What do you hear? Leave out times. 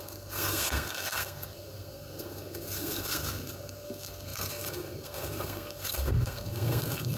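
A knife cutting through ripe watermelon flesh: irregular crisp, wet crunching and tearing, with a few sharp clicks.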